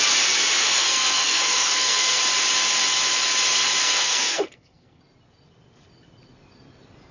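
Pneumatic air ratchet running steadily, then stopping suddenly about four seconds in, as it runs in the alternator belt's tensioning bolt to tighten the belt.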